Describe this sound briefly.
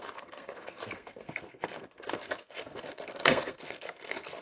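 Cardboard toy box with a clear plastic window being opened and handled: crinkling and rustling of the packaging.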